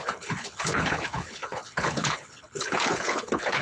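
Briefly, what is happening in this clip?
Goats feeding on cut grass: irregular rustling and crunching of the forage, with scattered sharp knocks.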